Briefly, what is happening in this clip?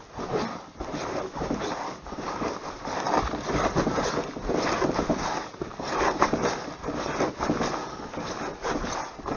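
Footsteps crunching and rustling along a needle-strewn forest trail, an uneven run of steps from a person walking under a carried canoe on a portage.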